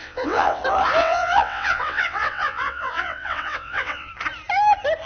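A woman laughing uncontrollably in high-pitched, choppy giggles and squeals: the helpless laughter of someone high on cannabis cookies.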